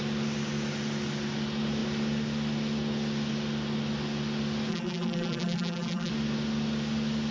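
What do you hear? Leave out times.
A steady machine hum: a constant low drone with several fixed pitches over an even rushing noise, unchanging throughout.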